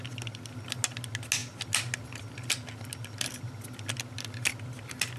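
Hard plastic parts of a TFC Divebomb transforming robot figure clicking and clacking as they are handled and fitted together. The clicks come at an irregular pace, and the two loudest fall about one and a half seconds in.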